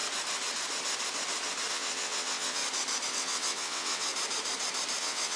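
Spirit box sweeping through radio stations: a steady rush of radio static chopped into rapid, even pulses, with no voice coming through.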